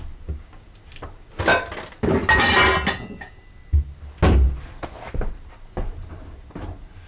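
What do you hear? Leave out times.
Dishes being done.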